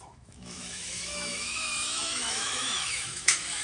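Corded electric car polisher with a foam pad running against a painted panel, its motor whine wavering in pitch as it works. A sharp click about three and a half seconds in.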